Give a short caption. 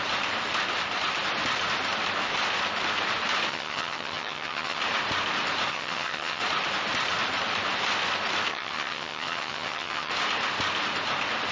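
Jacquard power looms in a weaving shed running with a steady, even clatter of their working parts.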